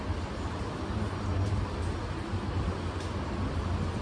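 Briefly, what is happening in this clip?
A steady low rumble under a constant hiss of background noise, with no clear single event.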